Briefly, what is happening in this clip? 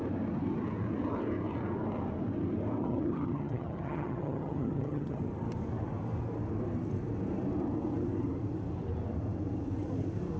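Fighter jet flying low overhead with a loud, steady jet roar.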